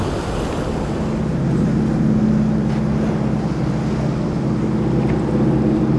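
Motorboat engines running steadily, coming up louder about a second in, over surf and wind buffeting the microphone.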